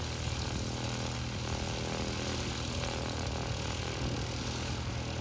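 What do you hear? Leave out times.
Piston engines of light single-engine propeller planes running steadily.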